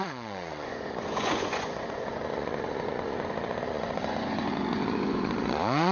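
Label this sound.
chainsaw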